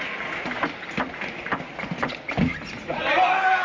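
Table tennis rally: the celluloid ball clicking off rackets and the table in a quick series of sharp ticks about half a second apart. Near the end a man's voice calls out in a long, falling shout as the point ends.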